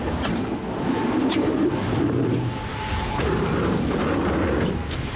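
Wind rumbling on the camera microphone, with a few sharp clicks or knocks.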